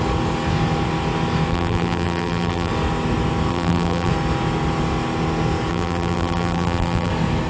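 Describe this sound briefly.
Speedboat outboard motor running at speed with a steady drone, over the rush of water and wind.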